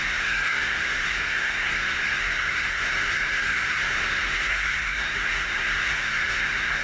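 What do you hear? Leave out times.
Wind rushing steadily over a helmet-mounted action camera while riding a 600 cc motorcycle at cruising speed, with the engine's hum faint underneath, its pitch drifting slowly.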